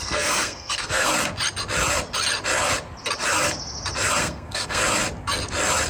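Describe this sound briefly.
Round file rasping across the cutter teeth of a chainsaw chain, hand-filed in repeated short strokes.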